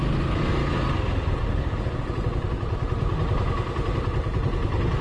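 Suzuki Gixxer SF's single-cylinder engine running steadily while the motorcycle is ridden, with a fast, even exhaust pulse.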